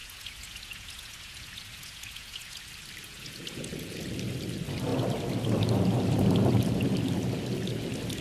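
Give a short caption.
Steady rain with fine pattering drops, and a roll of distant thunder.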